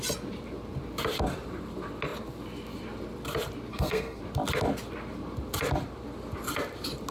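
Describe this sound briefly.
Kitchen knife cutting red potatoes on a wooden cutting board.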